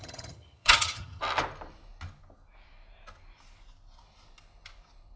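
Handling noise from work on a power-supply circuit board and its metal chassis. A short rattling buzz is followed by three sharp clicks about two-thirds of a second apart, the first the loudest, then a few faint ticks.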